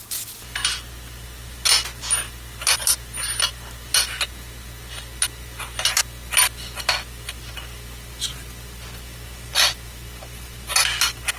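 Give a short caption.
Small steel nuts, washers and a wrench clinking and tapping against the alloy cylinder heads of a Vincent V-twin engine as the head nuts and brackets are fitted by hand.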